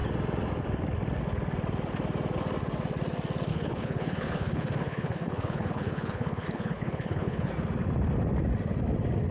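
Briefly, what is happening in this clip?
Mini bike's small engine running under way as the bike is ridden.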